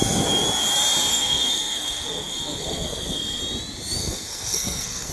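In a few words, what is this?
ducted fan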